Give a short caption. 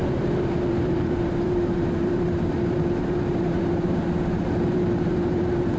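Steady engine and road noise heard from inside a vehicle driving at an even speed, with a constant low hum.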